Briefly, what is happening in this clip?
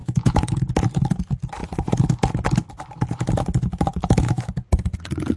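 Typing on a computer keyboard: rapid key clicks in runs, broken by a few short pauses.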